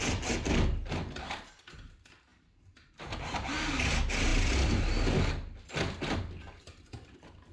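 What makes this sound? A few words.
power drill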